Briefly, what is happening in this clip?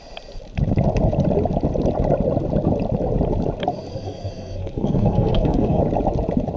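Scuba diver breathing through a regulator underwater: a thin hiss on each inhale through the demand valve.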